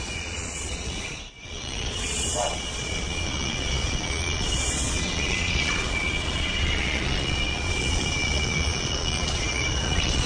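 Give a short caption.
Forest insect chorus.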